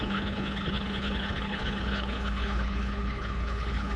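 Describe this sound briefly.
Rollback tow truck's engine and hydraulic winch running as the winch cable pulls a damaged car up the flatbed.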